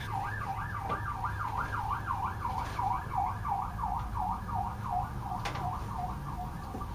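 An emergency-vehicle siren in a fast yelp, its pitch sweeping smoothly up and down about two to three times a second, fading near the end.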